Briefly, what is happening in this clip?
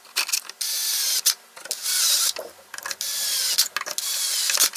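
Bosch 18V cordless drill running in a series of short bursts, its motor whine rising and falling in pitch, as it drills holes through a plastic bucket lid.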